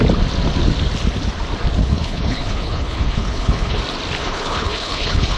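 Wind buffeting the microphone in a strong breeze, over the rush and splash of choppy water around a paddle foil board. There are a few sharp splashes right at the start and again just before the end.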